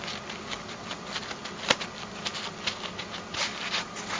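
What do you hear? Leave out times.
A paper wipe scrubbing and rubbing over a printed circuit board to clean and dry it: quick, irregular scratchy rustles and ticks.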